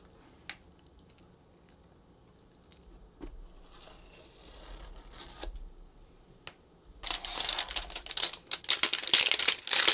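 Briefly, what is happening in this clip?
Unboxing handling noise: light taps and clicks.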